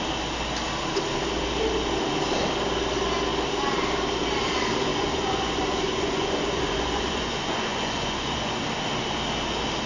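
Small electric motor of a microcontroller-driven globe turning the globe to a programmed location: a steady hum that starts about a second in and stops about six seconds later, over a steady background hiss.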